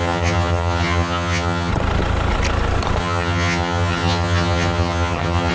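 Steady engine drone of a miniature toy tractor, with a constant whine, and scattered sharp clicks as its spiked roller passes over pebbles.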